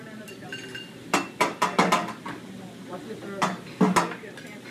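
Metal spatula and fork clanging and scraping on a steel teppanyaki griddle: sharp irregular clinks in two quick runs, one about a second in and one near four seconds in.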